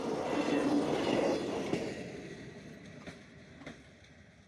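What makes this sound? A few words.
vehicle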